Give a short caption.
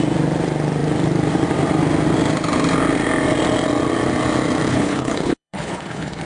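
Roadside traffic: motorcycle and car engines running and passing, with a few short horn toots.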